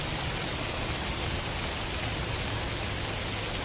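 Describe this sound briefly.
Steady rain falling in an even hiss.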